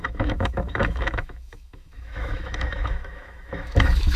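Rustling, clicking handling noise while a largemouth bass is held over the water, then a sudden loud splashing about four seconds in as the fish is let go into the shallow pond edge.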